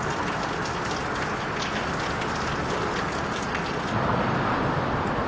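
Hurricane wind driving heavy rain: a steady rushing noise with a crackle of rain hits on top. It gets a little louder about four seconds in.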